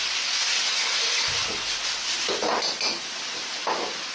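Sauce sizzling in a wok as a water-dissolved potato-starch slurry is stirred in with a metal ladle, with a few sharp clacks of the ladle against the wok about two and a half seconds in and again just after four.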